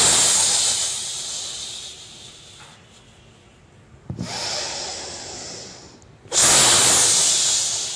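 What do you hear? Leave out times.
A man breathing hard close to a microphone as part of a qigong breathing exercise.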